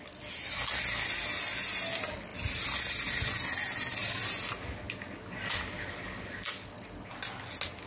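A Daiwa spinning reel's handle being cranked: an even, smooth whir of the gears and rotor in two spells of about two seconds each, showing the reel runs smoothly. After that come several separate sharp clicks as the reel is handled.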